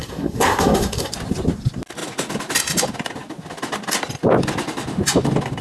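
Aviation tin snips cutting sheet-metal roof flashing in short, irregular crisp cuts, with the thin metal sheet rattling as it is handled and bent; the loudest sharp click comes just under four and a half seconds in.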